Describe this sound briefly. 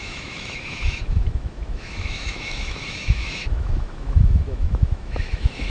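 Spinning reel being cranked in four short spells with pauses between them, a steady high gear whir each time, as a hooked fish is reeled in; a few dull knocks of handling sound between the spells.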